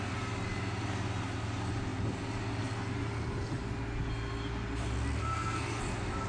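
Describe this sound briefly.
Heavy diesel engines of a wheel loader and a dump truck running steadily, with a reversing alarm beeping in two short spells.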